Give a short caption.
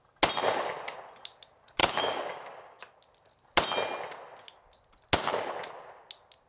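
FK Brno PSD-C compact pistol firing 10mm rounds.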